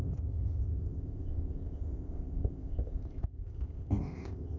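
Small fishing boat's motor running steadily, heard from aboard as a low hum with a faint, even whine. A brief clatter comes about four seconds in.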